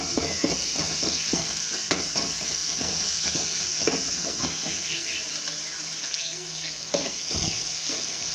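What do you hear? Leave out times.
Chopped onions, tomatoes and green chillies sizzling in oil in a metal kadai as the ginger-garlic paste is sautéed in, with a steady hiss throughout. A ladle stirs and scrapes against the pan in many quick, irregular strokes.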